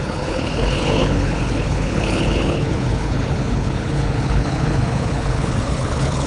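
Street traffic: a car and other vehicles running through an intersection, a steady engine and tyre rumble.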